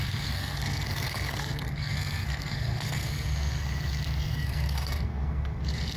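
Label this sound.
RC car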